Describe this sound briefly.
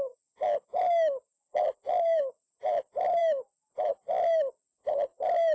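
Spotted dove cooing, a lure-call recording: short phrases of a few low coos separated by silent pauses.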